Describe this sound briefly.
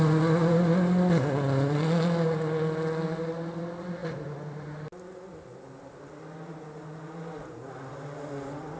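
Rally car engine at high revs on a gravel stage.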